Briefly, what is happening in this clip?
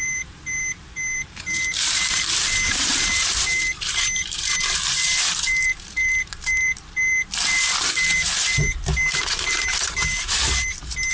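A Suzuki Vitara's interior warning chime beeping over and over at an even pace with a high tone. Bursts of rustling and handling noise come and go over it.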